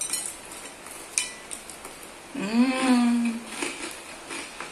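A woman's closed-mouth "mmm" of enjoyment while eating: one hummed tone that rises and then holds for about a second, some two and a half seconds in. Faint soft chewing clicks come before and after it.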